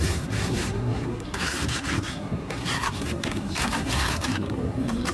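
Flat shoes dragged across dry, gritty dirt: a run of separate crunchy scrapes, about one a second.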